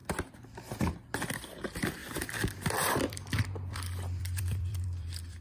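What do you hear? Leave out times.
A cardboard toy box being opened and the black plastic wrapping inside being cut at with a knife: a run of irregular rustling, crinkling and tearing, with scattered sharp crackles.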